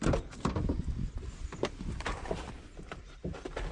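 Footsteps on a driveway, then a van's driver door opening and someone climbing into the seat: a string of irregular knocks and clicks.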